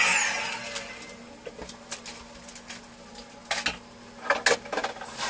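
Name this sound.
vacuum cleaner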